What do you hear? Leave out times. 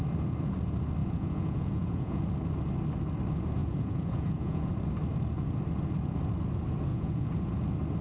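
Steady jet-engine and rushing airflow noise heard inside the cabin of a Boeing airliner climbing out after takeoff, loud and low-pitched.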